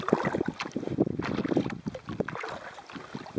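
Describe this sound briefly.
Kayak on the water.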